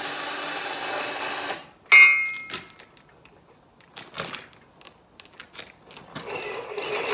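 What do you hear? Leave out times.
Winch on a bale trailer hauling a round hay bale by cable.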